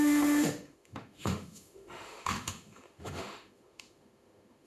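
Desoldering iron's vacuum pump running with a steady hum and hiss, sucking molten solder off the capacitor's joints to free it, and cutting off less than a second in. After it come a few light clicks and knocks as the freed capacitor is handled.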